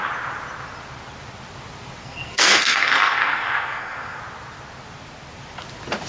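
A single shot from a Glenfield Model 60 semi-automatic .22 rifle firing Federal .22 Long Rifle rounds, about two seconds in, with its echo dying away over about two seconds. The echo of the previous shot fades at the start, and two faint clicks come near the end.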